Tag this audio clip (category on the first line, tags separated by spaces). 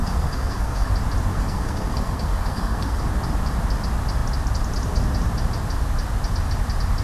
Soundscapes > Nature
meadow natural-soundscape nature raspberry-pi soundscape